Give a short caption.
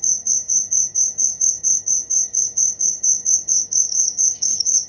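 Cricket singing a continuous high-pitched trill of rapid, even pulses.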